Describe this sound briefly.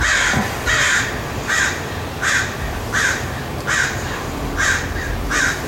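A group of American crows cawing over and over, harsh caws in quick runs of several at a time.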